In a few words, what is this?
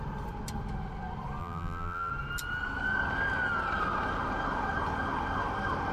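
siren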